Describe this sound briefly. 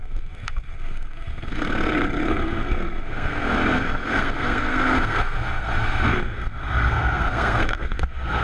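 Honda CRF250R dirt bike's single-cylinder four-stroke engine revving up and falling back again and again under riding load, with a few sharp knocks from the bike over the bumps.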